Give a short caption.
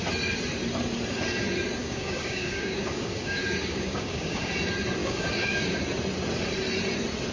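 CSX coal train's hopper cars rolling past: a steady rumble of steel wheels on rail.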